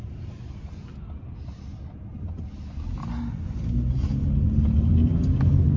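Car engine and road rumble heard from inside the cabin as the car pulls away from a stop and speeds up, the engine note rising and growing louder from about three seconds in.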